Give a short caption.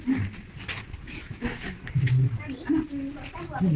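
Indistinct voices of people talking in the background, with scattered light clicks and knocks.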